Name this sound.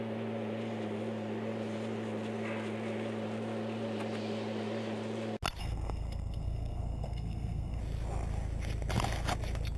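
rollator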